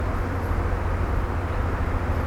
canal, Drava river, Zrkovci, Slovenia - above small bridge